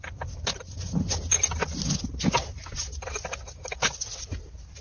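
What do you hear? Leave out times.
Hand ratchet with a socket on an extension bar clicking in short, irregular runs as it is swung back and forth on a suspension bolt, with light metallic rattles.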